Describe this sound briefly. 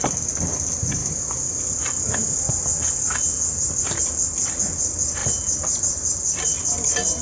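Insects chirping steadily in a high, pulsing drone, with scattered sharp scrapes and clicks of hilsa fish being scaled and cut against bonti blades.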